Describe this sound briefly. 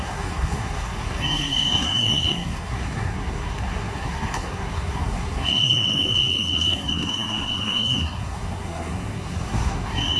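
Steady rumble of heavy vehicle engines and road traffic.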